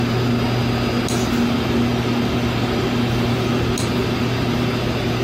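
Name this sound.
touchscreen taps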